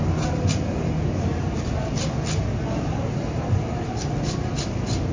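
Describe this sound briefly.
Lemon rubbed over a flat stainless-steel rasp grater for zest: short, sharp scraping strokes in quick runs of two to four, with pauses between. A steady low hum sits underneath.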